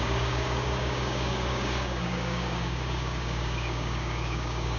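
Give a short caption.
Diesel engine of an Ajax Fiori Argo 2500 self-loading concrete mixer running under load as the machine moves.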